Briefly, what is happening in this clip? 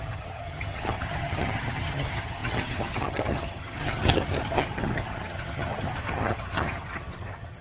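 A small Mitsubishi 4x4's engine running at low revs as it crawls past over a rocky track, getting louder as it comes close and easing off as it moves away.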